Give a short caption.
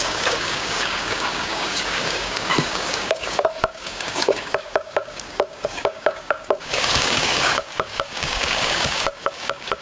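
Pork ribs frying in oil in a cast-iron pan: a steady hiss.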